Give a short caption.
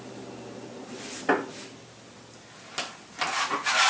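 A quilted shawl being shifted and smoothed by hand across a cutting mat.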